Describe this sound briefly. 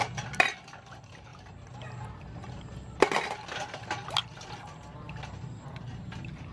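Water splashing and sloshing in a stainless steel bowl as sea snails in their shells are rubbed and rinsed by hand, with the shells clinking against the metal. It comes in several spells.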